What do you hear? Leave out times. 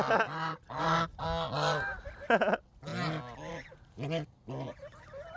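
Domestic geese honking: a string of about a dozen short calls in quick succession, some overlapping, with only brief gaps between them.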